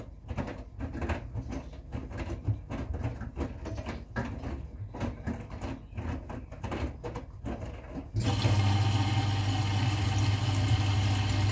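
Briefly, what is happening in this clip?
Front-loading washing machine in its wash cycle: the drum tumbling wet laundry, with repeated sloshes and soft thuds of the load dropping over a low motor hum.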